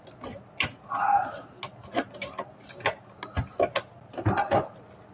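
Irregular clicks and taps of a screwdriver and fingers prying at the plastic housing of an Epson TM-T88III receipt printer, working loose an internal unit that is stuck tight.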